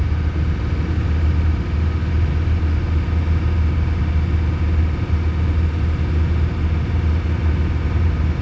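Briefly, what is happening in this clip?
Nissan Frontier pickup's engine running steadily at a raised speed of about 2000–2500 rpm, held there to purge trapped air from the cooling system.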